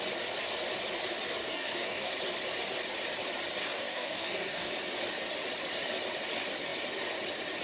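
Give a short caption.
Steady rolling noise of a passenger train running at speed on its rails, heard from inside the rear end of the last car. It is even throughout, with no rail-joint clicks.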